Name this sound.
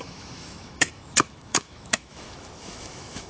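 axe chopping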